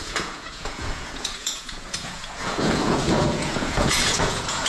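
Footsteps and scuffs of a caver moving over the cave floor, with irregular knocks and rustling of clothing and gear, busiest near the end with one louder knock about four seconds in.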